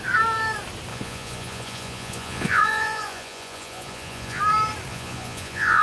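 Calico mother cat meowing four times, long rising-and-falling calls one to two seconds apart. She is calling for her kittens, which have been taken from her.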